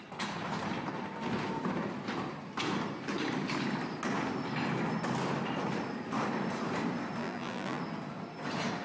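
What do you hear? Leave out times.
A large plastic wheelie bin towed behind a small electric tug.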